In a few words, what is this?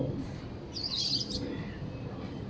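bird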